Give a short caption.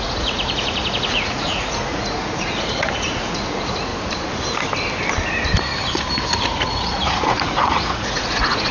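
Outdoor woodland ambience with birds calling in short, quick trills and chirps.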